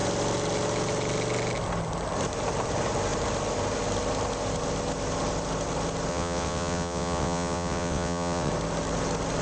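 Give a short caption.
A 283 small-block Chevy V8 in an S10 pickup, heard from inside the cab while driving.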